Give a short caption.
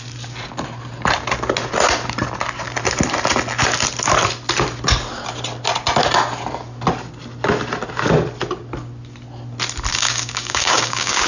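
Topps Finest baseball card box and its foil packs being handled and unwrapped: irregular crinkling and rustling of the pack wrappers.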